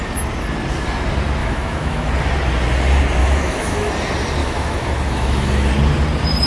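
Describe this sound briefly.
Street ambience.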